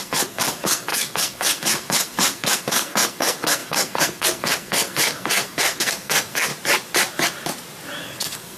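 Knife tip scratching quick, even strokes into wet watercolour paper, about four or five a second, scoring grass lines into the paint. The strokes stop about seven seconds in, with one more a second later.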